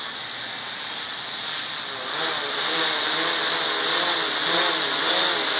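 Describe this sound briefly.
Quadcopter's electric motors and propellers buzzing as it flies back in overhead, growing steadily louder as it nears.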